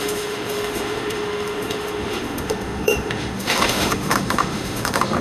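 Small glass dropper bottles being handled and set down on a wooden table: one sharp glass click about three seconds in, then a run of light clicks and taps.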